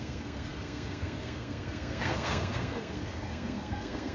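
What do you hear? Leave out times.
CSX freight train's open-top hopper cars rolling past close by: a steady rumble and clatter of steel wheels on the rails.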